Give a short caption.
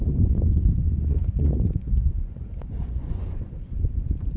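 Wind buffeting an outdoor microphone in a rising and falling rumble.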